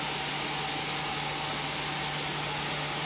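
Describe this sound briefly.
Large band sawmill running as a thick mahogany log is fed through the blade and ripped into a slab. A steady machine hum with cutting noise.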